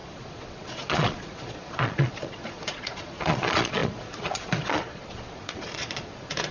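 Plastic coolant reservoir being handled and knocked about in an engine bay: a string of sharp knocks and clunks between about one and four and a half seconds in.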